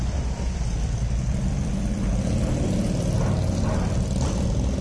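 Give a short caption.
Engines idling on a car ferry's vehicle deck.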